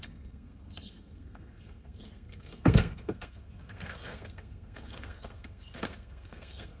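A front door opening with a loud clunk about two and a half seconds in, followed by clicks and rattling as a folded camping chair's metal frame is picked up, around five and a half seconds in.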